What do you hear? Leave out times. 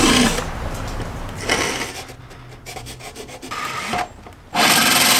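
Power drill spinning a hole saw through the thin wooden wall of the telescope tube, cutting the focuser opening in several separate runs.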